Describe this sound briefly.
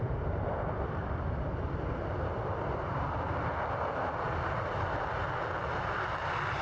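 F-35A Lightning II's single Pratt & Whitney F135 afterburning turbofan at takeoff power as the jet rolls down the runway and lifts off.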